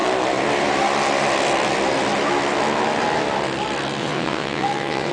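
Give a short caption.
Racing ATV (quad) engines running hard on a dirt flat track.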